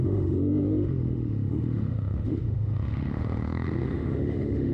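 Motorcycle engines running steadily, their pitch wavering slightly as the throttle varies.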